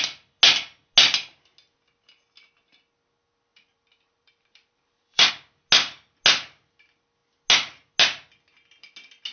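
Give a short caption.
Hand hammer striking the top die of a guillotine tool on the anvil, fullering hot steel to form a tenon.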